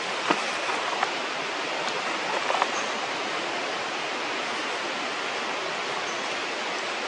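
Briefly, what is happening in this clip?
Steady outdoor ambient hiss.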